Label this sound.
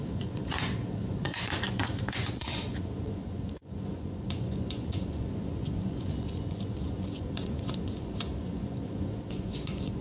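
laptop cover clips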